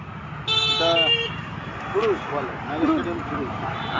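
A vehicle horn honks once, about a second in, lasting under a second with its pitch stepping down partway through, over a steady hum of road traffic.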